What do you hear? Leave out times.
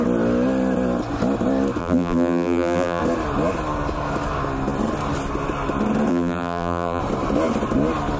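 Husqvarna TE250 two-stroke dirt bike engine under way on the trail, revving up and falling back again and again as the throttle is worked.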